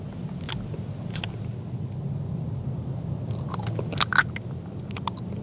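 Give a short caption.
Eating cream cake with a fork: wet chewing and smacking mouth sounds with scattered sharp clicks.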